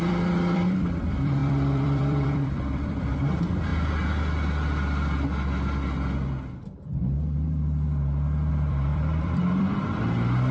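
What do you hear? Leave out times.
Lexus IS300's 2JZ-GE inline-six engine running under way, heard from inside the cabin, its pitch holding and stepping as the car drives.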